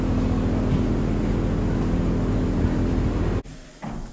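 A steady machine hum with several fixed low tones cuts off suddenly about three and a half seconds in. A faint knock follows.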